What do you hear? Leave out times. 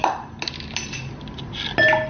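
Ice cubes clinking and knocking against a glass bowl as they are dropped into cold water: a long irregular run of sharp clinks, a few of them ringing briefly.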